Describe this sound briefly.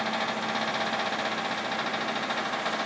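Truck-mounted crane's engine idling steadily, a constant hum that holds the same speed throughout.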